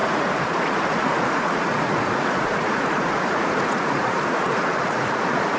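Shallow stream water running steadily over rocks, an even, unbroken rush.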